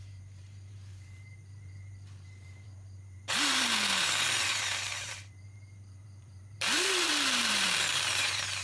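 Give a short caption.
Makita corded jigsaw run without cutting, powered from a solar inverter's outlet. Its motor whines up and winds down in six short trigger pulls.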